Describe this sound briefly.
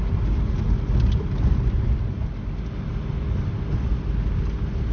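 2006 VW Beetle turbodiesel driving along a gravel desert road: steady engine and tyre rumble.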